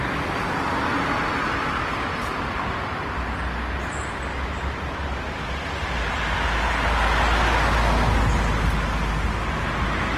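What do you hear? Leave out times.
Road traffic: two cars passing, each a swell of tyre noise that rises and fades, over a low rumble.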